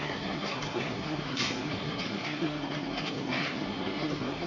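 Kubota compact track loader's diesel engine running steadily as the machine drives forward up onto a trailer deck. A single sharp clank comes about one and a half seconds in.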